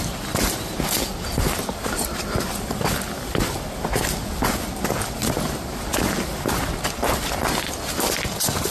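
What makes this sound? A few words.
footsteps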